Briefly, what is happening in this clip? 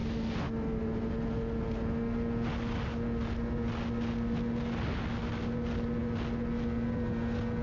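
Ski-Doo MXZ 800 snowmobile's two-stroke engine running at steady trail speed, heard from the rider's seat with wind buffeting the microphone.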